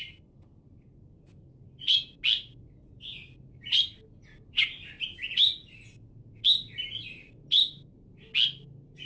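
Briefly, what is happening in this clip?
Red-whiskered bulbul singing.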